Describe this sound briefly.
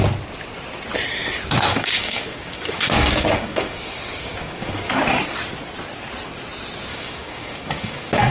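Plastic water bottle being flipped and landing on wooden floorboards.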